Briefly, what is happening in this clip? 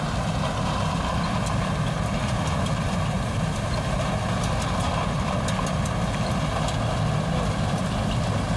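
Rice combine harvester running steadily as it harvests toward the listener: a continuous engine and machinery drone.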